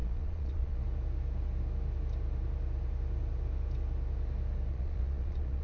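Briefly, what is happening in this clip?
Tadano 180G-5 crane's diesel engine running steadily, a deep constant drone heard from inside the operator's cab.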